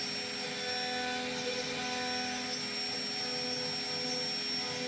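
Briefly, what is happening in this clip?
CNC router spindle running at speed and cutting wood, with a steady high whine. Beneath it a lower hum comes and goes as the carving head moves across the panel.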